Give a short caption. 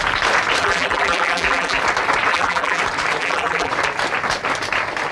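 Audience applauding, many hands clapping at once.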